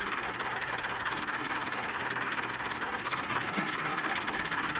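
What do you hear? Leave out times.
New Holland 640 tractor's diesel engine running steadily, heard close up.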